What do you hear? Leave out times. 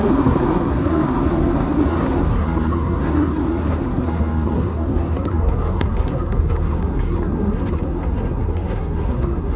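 Class 170 Turbostar diesel multiple unit moving slowly past.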